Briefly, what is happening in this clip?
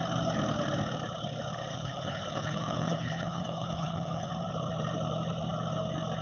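Tractor engine running steadily under load as the tractor puddles a flooded paddy field.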